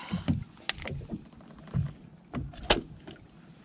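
Small waves lapping and slapping against the bass boat's hull: a string of short low thumps, with two sharp knocks about a second in and near three seconds, the second the loudest.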